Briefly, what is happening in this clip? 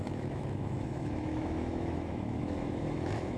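Honda CRF230F trail bike's single-cylinder four-stroke engine running steadily while the bike rides along a dirt road, heard from on the bike.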